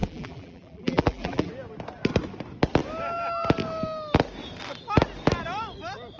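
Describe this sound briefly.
Aerial fireworks going off in quick succession, with many sharp bangs and crackles overlapping throughout.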